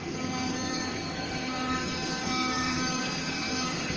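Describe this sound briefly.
SINAJET flatbed CNC cutting machine cutting KT foam board: a steady whirring drone with several steady whining tones from its motors.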